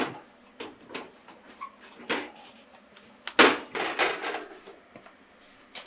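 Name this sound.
metal pan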